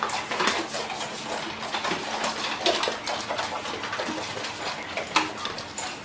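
Several dogs eating from metal bowls: an irregular run of crunching and small clinks of food and bowl, with a couple of sharper clinks about two and a half and five seconds in.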